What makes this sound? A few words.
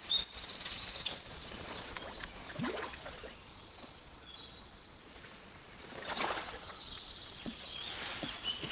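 bird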